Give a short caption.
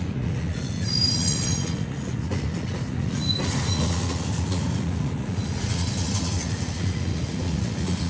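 Double-stack intermodal well cars rolling past, with a steady low rumble of steel wheels on the rails.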